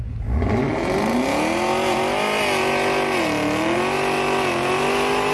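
Car engine revving hard about half a second in and held at high revs through a burnout, dipping briefly midway, with the rear tyres spinning and squealing in a steady hiss.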